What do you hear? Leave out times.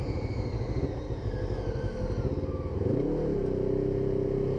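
Side-by-side UTV engine revving hard, its pitch rising and falling again and again, with scattered clattering knocks.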